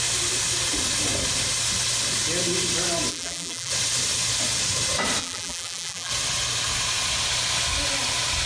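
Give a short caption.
Chopped bell peppers, mushrooms, onions and bacon sautéing in a hot frying pan.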